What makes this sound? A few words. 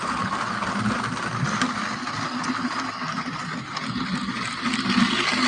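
toy train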